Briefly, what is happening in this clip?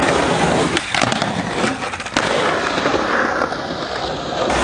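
Skateboard wheels rolling across a concrete skatepark surface, with sharp clacks of the board striking the ground several times as tricks are popped and landed.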